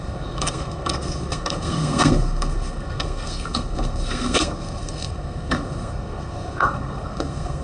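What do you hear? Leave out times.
White laminated particleboard shelf panels being handled: short scrapes and knocks of board against board as a shelf panel is slid into the unit.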